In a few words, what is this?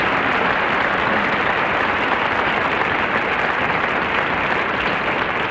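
audience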